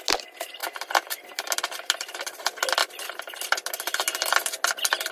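Metal spoon stirring thick semolina batter in a metal bowl, with quick irregular clicks and scrapes of the spoon against the bowl. There are two sharper knocks in the first half-second.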